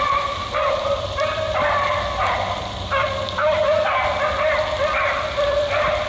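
Beagles baying as they run a rabbit's scent: a dozen or so short bawls in quick succession.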